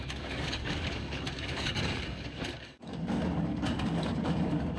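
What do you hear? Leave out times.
New Holland Super 66 small square baler working behind a Farmall 560 tractor: the baler's drive and plunger rattle and clack continuously over the steady run of the tractor engine.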